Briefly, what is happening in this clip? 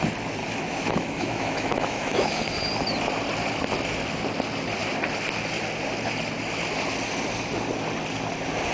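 Water rushing along a sailing catamaran's hulls and wind on the microphone as it moves under way, over a low steady hum.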